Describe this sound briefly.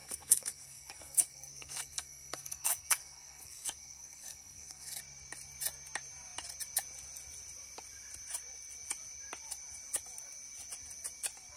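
Batoning: a wooden baton strikes the spine of a knife to split a thin piece of wood.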